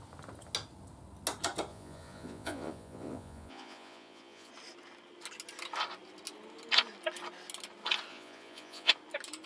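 Irregular metallic clicks and clinks of a hand tool on a long extension as the clutch cover bolts are run in on a Kawasaki Vulcan 1500 engine.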